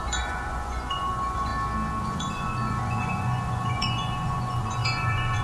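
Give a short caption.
Wind chimes struck irregularly by the wind, several clear tones ringing on and overlapping.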